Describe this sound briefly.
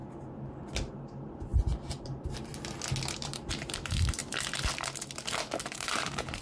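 Foil wrapper of a Select AFL Footy Stars trading card pack being torn open and crinkled by hand: a few scattered rustles.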